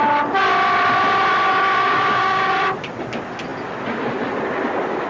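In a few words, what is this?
train horn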